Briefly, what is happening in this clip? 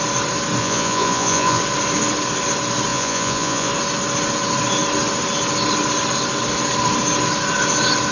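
Crankshaft grinding machine grinding the main journals of an S44 engine crankshaft to first undersize: a steady machine whine with several held tones over a hiss.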